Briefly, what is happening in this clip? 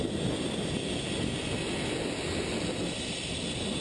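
Zipline trolley running along the steel cable, its pulleys whirring, with wind rushing over the camera's microphone as the rider picks up speed. A few clicks at the launch come first.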